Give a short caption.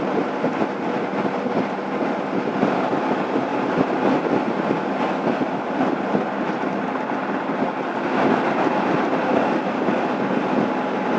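Wind rush and road noise from a Honda ST1100 sport-touring motorcycle cruising at freeway speed, with the engine running underneath.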